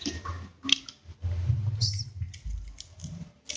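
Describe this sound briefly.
Banana leaf rustling and crinkling as it is folded into a parcel, mixed with light irregular clicks of wooden toothpicks being picked from a plastic plate.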